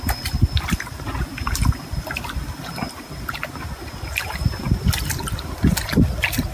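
Hooked tilapia thrashing and splashing at the water's surface as it is hauled in, then dragged up through bankside weeds: irregular splashes, knocks and rustles, the heaviest about five to six seconds in.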